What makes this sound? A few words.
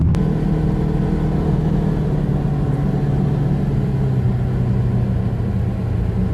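engine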